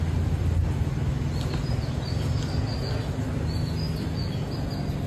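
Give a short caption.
Outdoor ambience: a steady low rumble under scattered short, high chirps of small birds.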